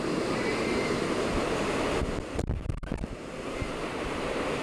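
Whitewater rapids rushing and splashing around an inflatable raft. A couple of sharp knocks come a little past halfway, after which the rush is somewhat quieter.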